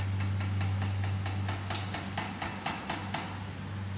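Rapid typing on a keyboard, about six key clicks a second for some three and a half seconds, then stopping shortly before the end, over a steady low hum.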